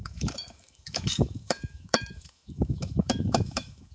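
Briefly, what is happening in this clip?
Dry dog kibble clinking and clattering as it is tipped into a bowl, over the rustle of plastic bags as a litter of puppies eats from them.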